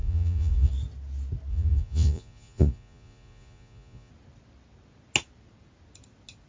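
A kitchen knife is worked through an avocado on a wooden cutting board, giving low dull thumps and rubbing for about two and a half seconds, then a dull knock about two and a half seconds in. A sharp click comes about five seconds in as the blade strikes the avocado pit, followed by a few faint ticks.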